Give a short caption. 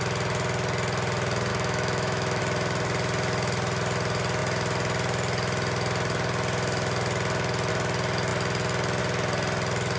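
Honda-engined Craftsman gas pressure washer running steadily under load while its wand sprays, the transplanted pump holding pressure.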